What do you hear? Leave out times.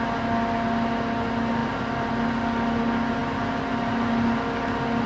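Corsair ML140 Pro 140 mm PC case fan running at full speed: a steady, faint hum with a few higher constant tones over a hiss of moving air.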